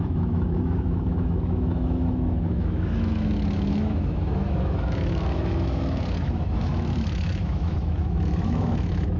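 Off-road race car engines running: a steady low drone with an engine note that rises and falls, and several roughly one-second bursts of harsher noise.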